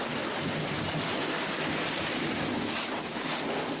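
Water taxi's outboard engine running at idle under a steady wash of wind noise, with a few crunching steps on beach gravel near the end.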